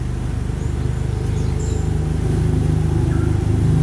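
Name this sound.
motor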